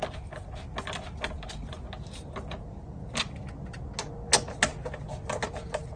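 Rapid light clicking and ticking from a hand screwdriver and the plastic wire track of an Indian Challenger saddlebag lid as screws and wiring are worked, with a few sharper knocks around the middle.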